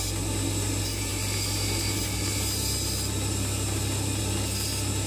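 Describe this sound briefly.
Bench grinder running steadily with a small piece of old handsaw steel held against the wheel: an even motor hum under a continuous grinding hiss as the steel is ground to shape.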